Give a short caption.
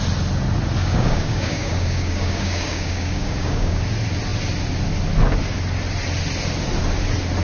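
Sargo 31 motorboat's inboard engine droning steadily under way, heard inside the wheelhouse, with rough water and spray rushing against the hull. A few sudden thuds stand out.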